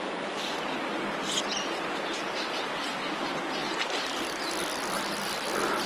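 Steady rushing of shallow river water flowing over a rocky bed.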